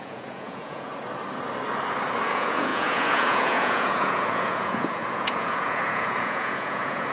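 Blended engine noise from many vehicles, without a single distinct engine, swelling over a couple of seconds and then holding steady.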